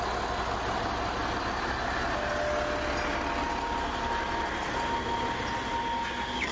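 A fire engine's diesel engine running, a steady low rumble. A thin steady tone joins it about halfway through and stops shortly before the end.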